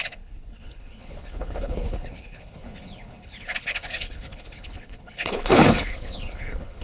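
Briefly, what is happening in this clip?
Forest ambience with assorted bird calls: short chirps and descending whistles, over a low steady background.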